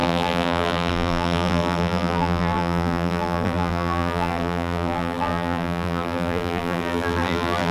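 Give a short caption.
Busy city intersection ambience: steady traffic with engines running and vehicles passing, under the chatter of pedestrians' voices.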